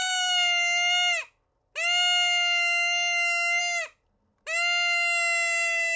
Sound effects > Objects / House appliances
HORNCele-Blue Snowball Microphone, CU Predator Call or High Pitched Party Horn Nicholas Judy TDC
A predator call or a high-pitched party horn.